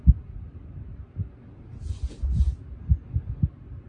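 Epoxy resin being poured from a plastic gallon jug into plastic measuring cups: the pour itself is near-silent. It gives a scattered series of soft, low thumps as the jug and cups are handled on the table, with two brief hisses about two seconds in.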